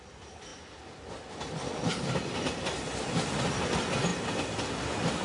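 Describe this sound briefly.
Red Anpanman-liveried express train passing close by.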